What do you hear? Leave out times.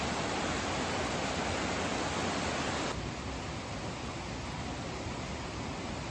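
Mountain stream rushing and splashing over boulders in a rocky gorge, a steady white-water rush. It changes suddenly in loudness and tone several times as the shots change.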